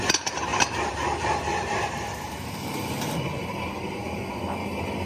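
Steady workshop machinery noise, with a couple of sharp metallic knocks in the first second.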